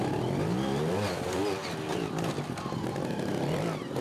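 Trials motorcycle engine revving in short bursts, the pitch rising and falling with each blip of the throttle as the bike is lifted up onto a rock.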